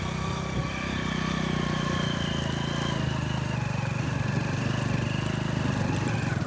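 Hero Honda 100cc single-cylinder four-stroke motorcycle engine running steadily as the bike is ridden on a rough dirt track.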